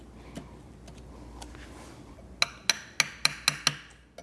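About six quick, ringing taps of a hammer on a metal punch, roughly four a second, seating the C-clip of the clutch push rod assembly on a Suzuki Bandit 1200 clutch. A few faint metal clicks come before them.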